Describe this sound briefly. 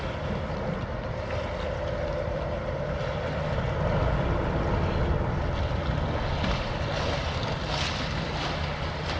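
The diesel engine of a 135 m inland motor cargo ship (1632 hp) running steadily as the ship passes, a low, even drone.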